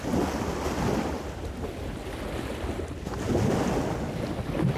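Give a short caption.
Sea waves washing onto the shore.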